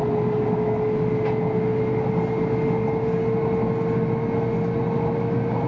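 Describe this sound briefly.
Cabin noise of an N700-series Shinkansen train pulling out of a station and gathering speed.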